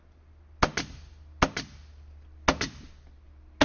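Upholstery staple gun firing staples through headliner fabric into the metal tack strip: four sharp shots about a second apart, each a quick double crack.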